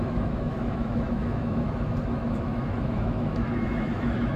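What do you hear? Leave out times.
Apple Xserve G5 cluster node powering up.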